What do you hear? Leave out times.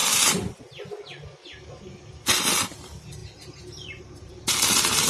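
Arc welding on thin steel.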